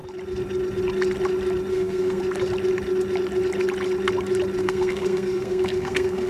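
Torqeedo Ultralight 403 electric kayak motor running at a steady speed: a constant, even hum-whine with scattered light clicks. It stops shortly before the end.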